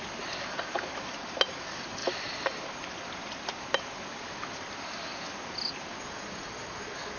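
Wood fire crackling under a cooking pot: a steady hiss with a handful of sharp pops, most of them in the first half.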